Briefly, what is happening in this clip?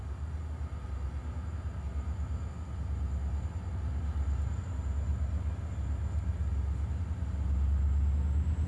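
Maine Central 600, a diesel freight locomotive, approaching slowly.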